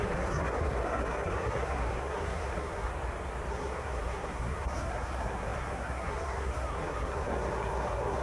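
Jet airliner on its arrival approach, heard at a distance as a steady rush of engine noise that eases slightly through the middle and builds again near the end. A few faint high chirps sound above it.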